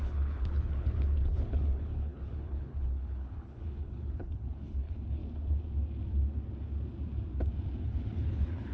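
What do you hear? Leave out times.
Wind rumbling on an action camera's microphone while riding a bicycle: a loud, steady low rumble.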